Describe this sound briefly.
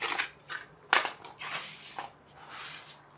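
A snap-off craft knife drawn through a polystyrene foam pizza tray along a steel ruler: two scratchy cuts, each rising as the blade is pulled.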